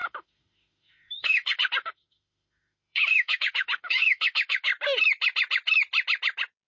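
Female grey francolin calling: rapid runs of sharp, downward-sliding notes, several a second, in four bursts. The longest run lasts about three and a half seconds in the middle, and a short one comes near the end.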